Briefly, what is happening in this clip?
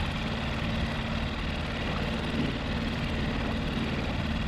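Fishing boat's motor running steadily at slow trolling speed, a constant hum over the noise of the boat moving through the water.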